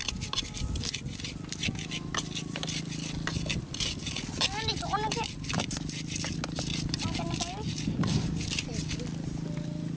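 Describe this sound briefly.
Spices being ground smooth with a pestle (ulekan) in a cobek mortar: a rapid, irregular run of knocks and scrapes.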